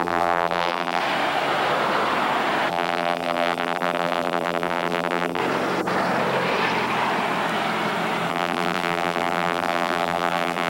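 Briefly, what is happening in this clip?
Steady running noise of a moving vehicle, engine, tyres and wind together, heard from on board as it drives along a road.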